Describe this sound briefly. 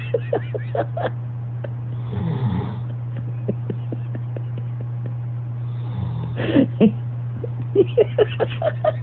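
A man snoring in his sleep.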